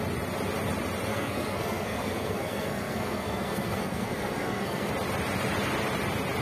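Auto-rickshaw running along a road, heard from inside its open-sided passenger cab: steady engine noise mixed with road and traffic noise.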